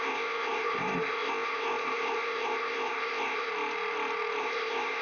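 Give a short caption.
Antenna rotator's electric motor and gear train running inside its bell-shaped housing, turning the mast clamp.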